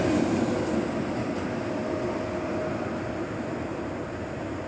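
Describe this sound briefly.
Trenitalia Intercity passenger train running past the platform.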